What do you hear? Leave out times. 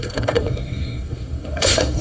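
Light clicks and taps from hands working small parts and tools on an RC car's gear and motor assembly.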